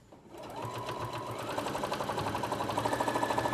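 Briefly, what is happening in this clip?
Singer Modern Quilter electric sewing machine stitching through layers of fabric and batting. It runs in four stretches with short stops between them, and its motor speeds up as it starts again. In the longest stop there is a single sharp click.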